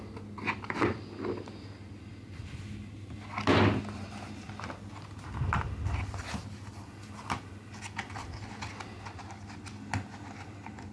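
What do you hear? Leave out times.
A hard plastic pistol case being opened by hand.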